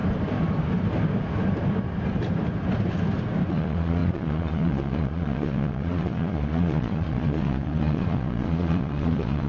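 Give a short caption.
Case IH Farmall 115C tractor's diesel engine and a Welger AP530 small square baler running steadily while baling hay.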